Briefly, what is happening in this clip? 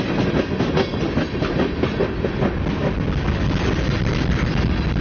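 Freight cars (boxcars, tank cars and gondolas) rolling past close by: a steady rumble with the clickety-clack of wheels over rail joints.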